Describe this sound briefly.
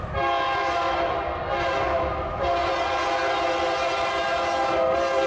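Freight locomotive's multi-note air horn sounding several long blasts for the grade crossing, its pitch dropping as the locomotive passes.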